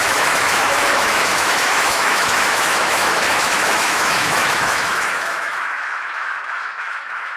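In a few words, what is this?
audience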